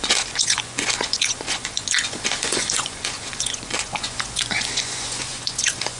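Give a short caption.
A person biting into and chewing Cadbury Mini Eggs, the crisp sugar shells crunching.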